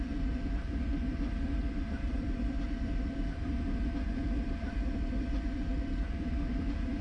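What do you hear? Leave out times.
Creality K1C 3D printer running a high-speed print: a steady rumble from its fans and fast-moving print head, with a thin steady whine over it.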